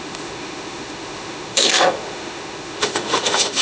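A single sharp plastic clack about halfway through, then a second of crackly clicking and rustling as hands work in the thin plastic packaging tray.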